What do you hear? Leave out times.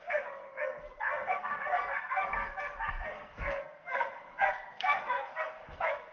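Hunting dogs barking and baying without pause, many short barks overlapping throughout: hounds running a wild boar.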